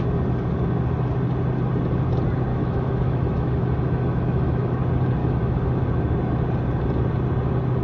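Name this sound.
bus engine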